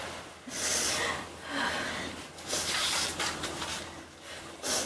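A person breathing audibly, with short breathy gasps or sniffs about once a second.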